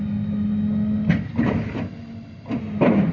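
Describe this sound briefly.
Shed-moving equipment at work: a motor runs with a steady hum while several knocks and clunks sound.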